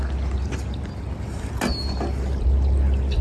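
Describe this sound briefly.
A hooked trout splashing and thrashing at the surface as it is played toward a landing net, with a low wind rumble on the microphone.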